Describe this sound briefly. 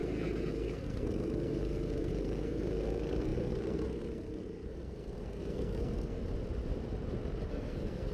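Go-kart engine running hard at speed, heard from on board with wind rumbling on the microphone.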